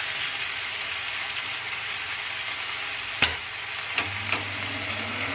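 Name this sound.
frying food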